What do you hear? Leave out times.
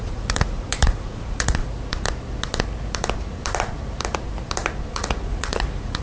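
Fingernails tapping on the white plastic case of a Banila Co cushion compact held close to the microphone.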